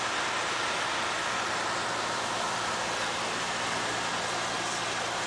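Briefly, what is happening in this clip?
Cessna 172N's four-cylinder Lycoming engine and propeller running steadily in flight, heard inside the cabin as an even drone mixed with airflow noise.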